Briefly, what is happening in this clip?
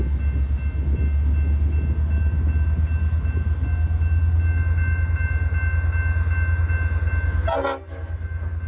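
V/Line A class diesel-electric locomotive A62 passing close by.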